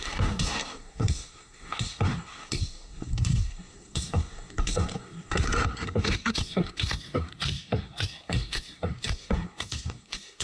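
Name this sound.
tool strikes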